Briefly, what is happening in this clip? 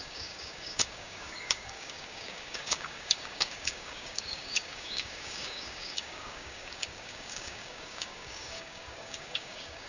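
Sparse, sharp clicks of small cooked shellfish shells being handled and opened one at a time for eating.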